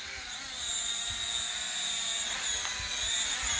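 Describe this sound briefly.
Cheap mini foldable quadcopter drone (model 998) hovering and manoeuvring low: a steady high-pitched whine from its motors and propellers, the pitch wavering up and down as the throttle changes.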